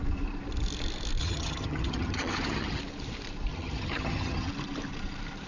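Wind buffeting the microphone on an open fishing boat over the steady hum of the running boat motor, with a brief rush of noise about two and a half seconds in.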